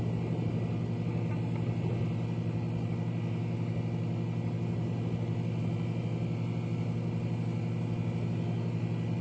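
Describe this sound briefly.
Steady low drone of an engine running nearby.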